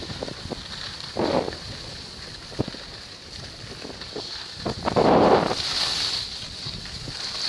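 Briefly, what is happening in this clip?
Wind rushing over a moving skier's camera microphone, with the hiss of sliding down a groomed ski run on packed snow.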